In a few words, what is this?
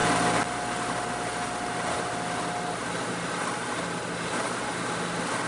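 drill press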